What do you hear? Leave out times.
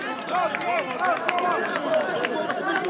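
Several people's voices overlapping, calling out and talking at once with the words indistinct, as players and spectators react to a goal.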